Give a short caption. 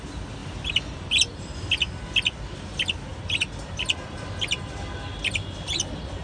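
Small caged pet parrots chirping: many short, high chirps throughout.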